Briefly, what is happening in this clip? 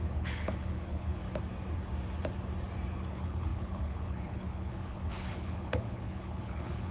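A steady low hum throughout.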